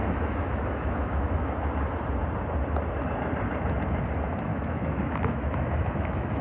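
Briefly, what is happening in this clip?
Union Pacific manifest freight train rolling past, a steady noise of steel wheels on rails.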